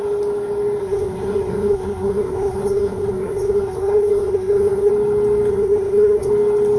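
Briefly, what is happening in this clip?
Electric potter's wheel running at speed, a quiet steady hum at one unchanging pitch.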